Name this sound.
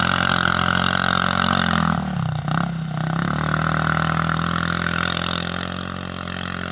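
quad engine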